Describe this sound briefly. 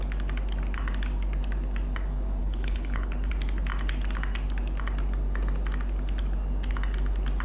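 Continuous fast typing on a Qwertykeys QK60 mechanical keyboard with an acrylic top, aluminium plate, lubed and filmed TTC Heart linear switches and AirC keycaps: a dense run of key clacks with a steady low hum underneath.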